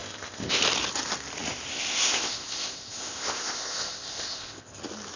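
Plastic produce bags and packaged vegetables crinkling and rustling as a hand rummages through them, growing louder about half a second in.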